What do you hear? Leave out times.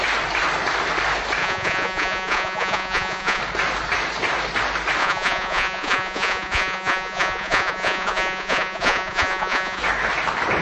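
A large audience applauding at length.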